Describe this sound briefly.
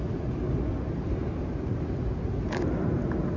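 Steady low rumble of an underground metro station's ambience, with no train in the station.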